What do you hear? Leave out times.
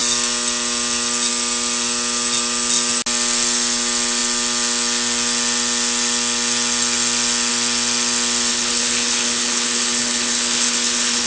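DADI DA-968 ultrasonic cleaner running, a steady electric hum with a buzzing edge, holding switch parts in cleaning solution.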